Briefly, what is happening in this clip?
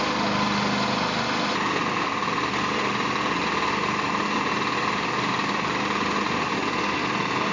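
A steady motor drone, like a small engine running continuously. Its level and tone shift abruptly several times.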